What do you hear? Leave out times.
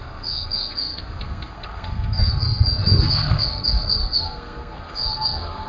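A small bird calling: quick, high chirps that each slide downward, in short runs of two or three and one longer run of about nine, over a steady low rumble.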